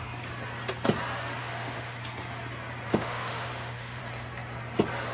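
Shark S1000WM steam mop running, with a steady low hum and a hiss, and a sharp click about every two seconds.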